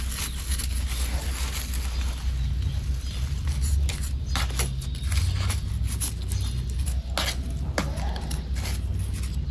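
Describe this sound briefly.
Soft rustling and scratching as fingers work potting soil and brush the leaves of a potted plant, in scattered small clicks, over a steady low hum.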